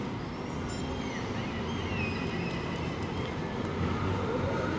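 Siemens Avenio low-floor tram approaching on street track: a steady low rumble that grows a little louder about four seconds in.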